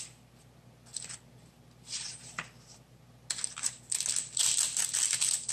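Paper and craft materials rustling and crinkling as they are handled on a table: a few short swishes, then a busier run of crinkles and light taps from about three and a half seconds in.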